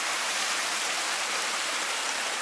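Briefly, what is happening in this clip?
Shallow mountain stream rushing and splashing over rocks.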